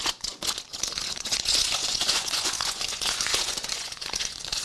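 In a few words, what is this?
wrapper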